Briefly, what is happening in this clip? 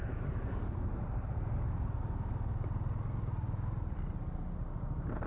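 Yamaha motorcycle engine running at low speed.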